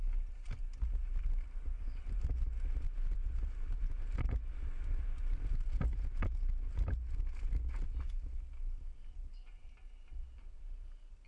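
Mountain bike riding fast down a rough dirt trail: steady wind rumble on the microphone with the bike rattling and sharp knocks as the wheels hit bumps, the knocks thickest around the middle and easing off near the end.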